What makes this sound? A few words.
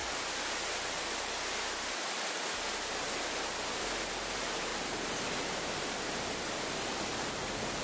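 waterfall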